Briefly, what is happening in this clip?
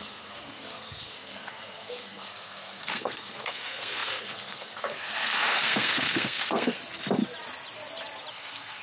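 A steady high-pitched insect drone with intermittent rustling and snapping of dry corn husks and stalks as ears of corn are broken off by hand.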